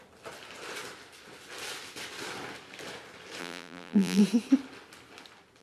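Wrapping paper rustling and crinkling as a gift-wrapped vinyl record album is unwrapped. About two-thirds of the way in there is a short vocal sound, the loudest moment.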